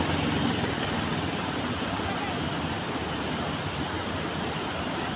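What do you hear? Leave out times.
Steady rushing of a large river's flowing water, an even continuous roar.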